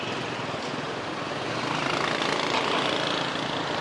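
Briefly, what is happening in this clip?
Busy street ambience: a steady run of motorbike engines passing close by, with voices of people talking in the background.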